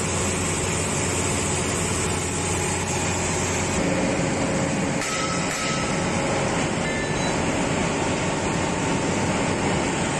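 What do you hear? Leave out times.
Heavy machinery running steadily, a loud, even drone with hiss.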